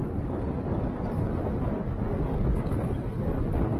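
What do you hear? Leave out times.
Steady low rumble of road and wind noise from a Kia K3 driving along a city street.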